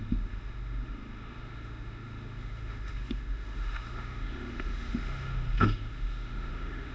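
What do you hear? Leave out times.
Off-road vehicle engine running and revving up and down over and over as it climbs a rough trail, heard close from a camera mounted on the vehicle. A few knocks and scrapes come through.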